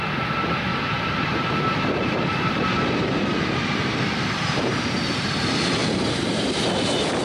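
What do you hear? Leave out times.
Boeing 757 twin turbofan jet engines on landing.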